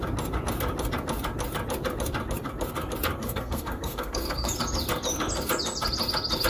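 Rapid, faint clicking of a Lister B engine's fuel lift pump being worked by hand to prime the carburettor. A small bird chirps repeatedly from about halfway through.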